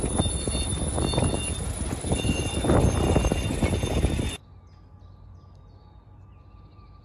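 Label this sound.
diesel locomotive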